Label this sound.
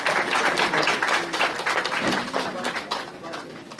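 applause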